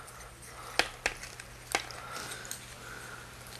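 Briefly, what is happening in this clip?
Brush scrubbing old grease off a plastic RC differential and gearbox casing in methylated spirits, in short strokes.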